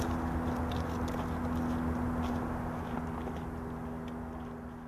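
Footsteps on dry fallen leaves and forest litter, with scattered small crunches that grow fainter as the walkers move away, over a steady low hum.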